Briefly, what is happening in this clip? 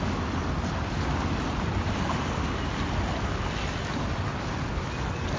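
Gentle sea waves washing against granite boulders along the shoreline, a steady outdoor hiss of water and breeze, with a couple of faint clicks.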